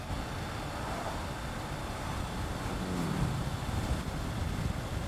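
Wind rush and road noise of a Triumph Tiger 900 GT Pro being ridden, its 888 cc inline-three engine running underneath. The engine note drops once about two and a half seconds in.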